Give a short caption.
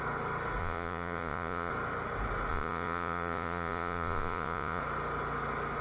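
Cub Cadet garden tractor engine running steadily.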